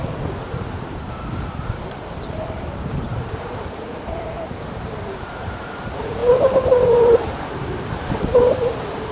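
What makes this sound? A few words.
wind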